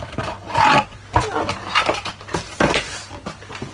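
Cardboard gift box being handled and opened: several short knocks and scraping rubs of cardboard.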